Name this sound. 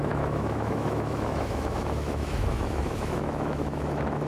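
wind and sea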